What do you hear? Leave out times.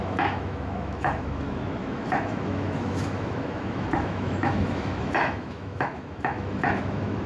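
Kitchen knife chopping vegetables on a wooden cutting board.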